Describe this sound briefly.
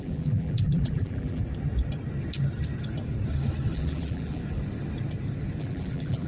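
Car driving slowly, with a steady low engine and tyre rumble heard from inside the cabin and scattered small rattles and clicks.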